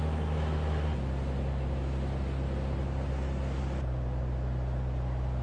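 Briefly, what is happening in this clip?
Outboard motor on a small boat running steadily under way, a low droning hum with water and hull noise.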